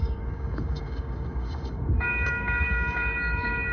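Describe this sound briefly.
Freight train locomotive horn.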